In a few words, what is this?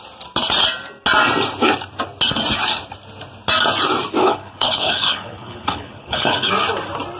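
spatula on pot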